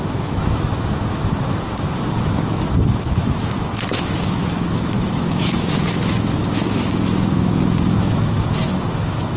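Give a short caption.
Small wood fire burning with faint crackles and a few sharp pops, over a low steady background rumble.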